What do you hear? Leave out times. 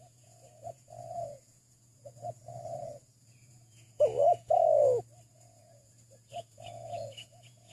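Spotted doves cooing.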